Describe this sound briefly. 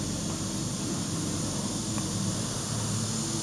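Summer insect chorus: a steady high-pitched hiss that swells gradually louder.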